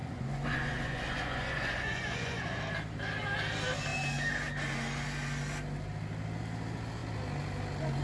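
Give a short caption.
Mini excavator's diesel engine running, its note stepping up and down as the hydraulics take the load of the log grapple lifting and swinging logs, with a few knocks of logs.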